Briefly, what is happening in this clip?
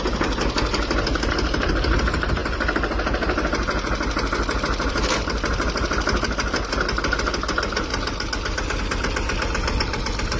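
Mahindra Yuvraj 215 tractor's single-cylinder diesel engine running steadily, in a fast, even train of firing beats.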